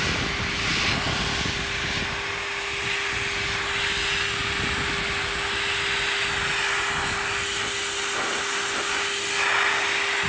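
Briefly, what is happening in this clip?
Pet grooming dryer blowing on a wet dog's coat: a steady motor hum with loud rushing air that swells and dips.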